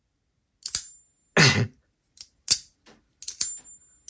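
Winter Blade Co. Factor folding knife, which has a magnetic detent and magnetic hockey-puck lock, being flicked open and shut: a string of sharp clicks as the blade snaps against its stops, with one louder, longer snap a little under one and a half seconds in and a faint metallic ring after two of the clicks.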